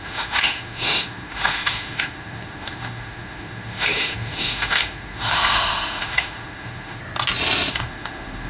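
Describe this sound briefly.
Small kitchen knife dicing an onion on a cutting board: irregular taps of the blade against the board, some with a short crisp crunch of the knife cutting through the onion.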